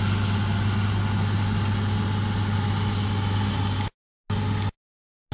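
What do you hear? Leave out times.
Bizon BS Z110 combine harvester running steadily while harvesting rapeseed, its diesel engine giving a strong, even hum.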